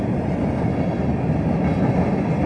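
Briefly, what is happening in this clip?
Freight train of tank cars, covered hoppers and boxcars rolling past, its steel wheels running steadily on the rails, with an occasional faint click.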